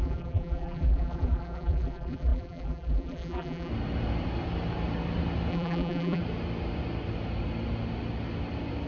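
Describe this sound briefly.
A New York City subway train coming into an underground station.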